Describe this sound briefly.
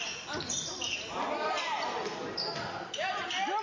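Live game sound in a school gym: a basketball being dribbled on the hardwood court, with voices of players and spectators calling out throughout.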